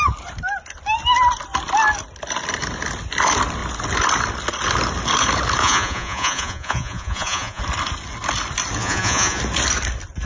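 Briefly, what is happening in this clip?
A child's small plastic three-wheeled kick scooter rolling and rattling over asphalt as it is pushed along, with a few short high gliding chirps or squeaks now and then.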